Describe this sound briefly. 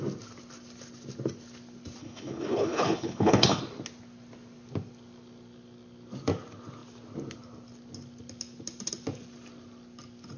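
Small clicks, taps and scrapes of screws, a screwdriver and drone frame parts handled on a tabletop as screws are run through the frame arm and brace into a brushless motor, with a few louder rattles of the parts being moved.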